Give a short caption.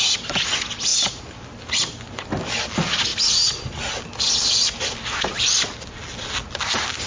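Foam pool coping being worked by hand into its track at an inside corner, the foam rubbing and scraping against the track in a series of short, irregular strokes.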